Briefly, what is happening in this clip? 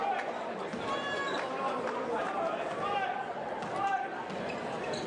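A basketball bouncing on a hardwood gym floor during play, with many clicks and knocks, under steady crowd voices and shouts.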